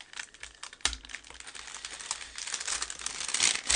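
Tissue paper crinkling and rustling as it is unfolded and lifted by hand, with a sharp tap about a second in. The crackling grows louder and busier toward the end.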